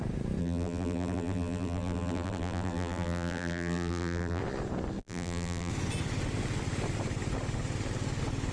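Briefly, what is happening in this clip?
Motorcycle engine running and revving, its pitch rising and falling.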